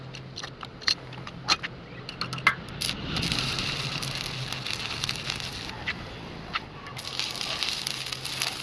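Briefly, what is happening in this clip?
Electric arc welding.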